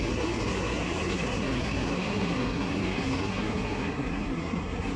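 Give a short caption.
Indian Railways passenger coaches rolling slowly past on the track.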